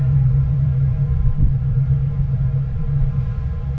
가파도 (Gapa-do) is a very small island south of Jeju-do...it is very low lying and exposed to the elements...the clay urns are used for fermenting foods such as kimchi and for making Magkeolli (rice wine) and are to be found at most households throughout Korea...
Seogwipo, Jeju-do, South Korea, 14 December